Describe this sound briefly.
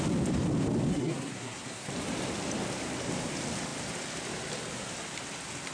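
Steady rain hissing through a thunderstorm.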